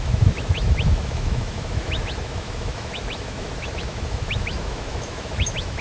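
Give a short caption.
Small birds chirping.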